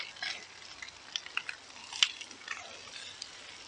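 Whole gilthead sea bream frying on an oiled plancha, sizzling steadily with irregular spitting crackles as the freshly added marinade hits the hot plate. A single sharp click about halfway through.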